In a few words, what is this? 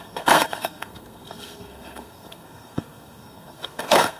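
skateboard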